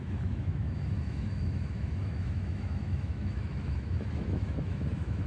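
Freight train of covered steel-coil cars rolling past: a steady low rumble of wheels on rail.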